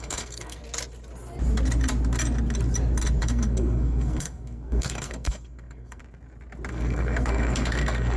Sound effects > Other mechanisms, engines, machines
MACHMisc-Samsung Galaxy Smartphone, CU Gumball Machine, Put Quarter, Turn Handle, Gumball Slides Nicholas Judy TDC
Putting a quarter into the gumball machine, turning handle and gumball slides out of the machine.
gumball, gumball-machine, handle, Phone-recording, quarter, roll, slide, turn